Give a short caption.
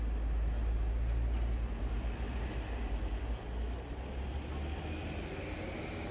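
Hong Kong double-decker tram running, heard from the upper deck: a steady low rumble of the car and its wheels on the rails.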